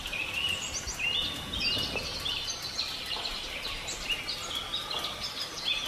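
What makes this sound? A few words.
rifle shot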